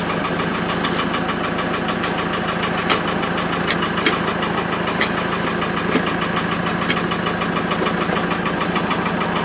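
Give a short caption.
Santana PS10's 2.8 turbo diesel engine idling steadily, heard from inside the cab, with a few faint clicks as the manual gear lever is moved through its gate.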